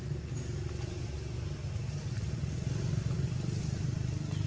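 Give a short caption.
An engine running steadily, a low droning hum that stays even throughout.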